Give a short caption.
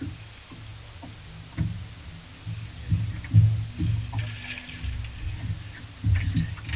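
Irregular low knocks and thumps on a bass boat's deck and hull as an angler fights a hooked smallmouth bass.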